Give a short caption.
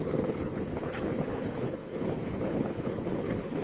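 Motorcycle on the move, its engine running steadily under heavy wind rush on the on-board camera's microphone.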